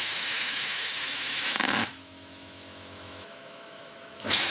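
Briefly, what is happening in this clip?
Parkside Performance PPSK 40 A2 plasma cutter slicing steel at 35 amps, its arc and air jet making a loud steady hiss.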